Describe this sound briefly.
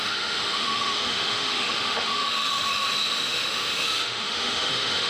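Large sawmill band saw running with a steady whine and cutting through tropical hardwood timber as slabs are fed through the blade, with a few short knocks of wood.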